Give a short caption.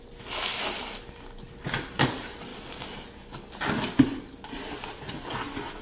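Utility knife slitting the packing tape on a cardboard box and the box's flaps being pulled open: scraping and tearing, with scattered sharp knocks and cardboard rustles.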